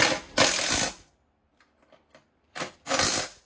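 Metal clattering and rattling as a lawn tractor seat is forced onto its metal mounting bracket: two loud rattling bursts about a second long each, with a few small clicks between them and one more near the end.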